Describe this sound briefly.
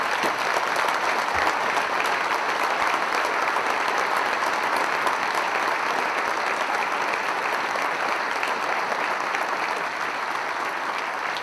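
A large audience applauding steadily in an auditorium.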